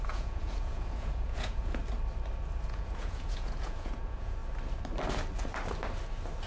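Room tone: a steady low hum with a few scattered light knocks and rustles, the loudest cluster about five seconds in.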